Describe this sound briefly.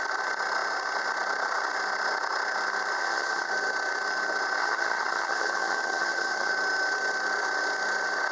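Helicopter running steadily, heard from on board: a constant high whine over an even engine and rotor drone.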